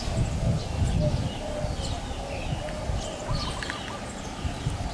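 Scattered short bird chirps and calls, some brief rising notes, over a steady low rumble of outdoor background noise.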